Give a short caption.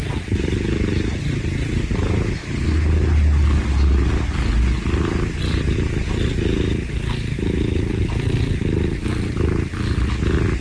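Domestic cat purring steadily, a low pulsing rumble, the affectionate purr it gives when it wants attention.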